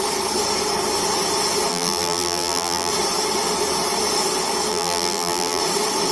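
A steam locomotive standing close by in steam, giving a steady hissing drone with a hum in it.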